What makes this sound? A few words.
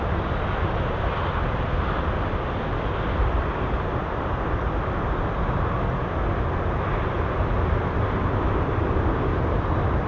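jet airliner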